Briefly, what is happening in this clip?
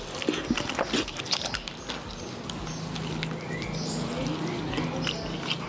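A man chewing and smacking his lips as he eats rice with fish curry by hand, with many short smacks and clicks.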